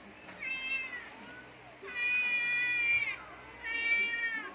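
Cat meowing three times: a short falling meow, then a long steady one that is the loudest, then a shorter one near the end.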